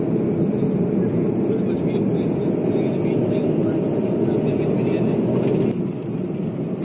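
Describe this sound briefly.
Steady airliner cabin noise in flight: a constant dull rush of engines and airflow.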